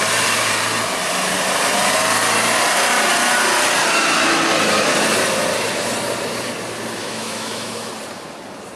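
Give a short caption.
Ute engine working hard in soft sand as it drives off recovery boards, its tyres spinning and flinging sand with a rushing hiss.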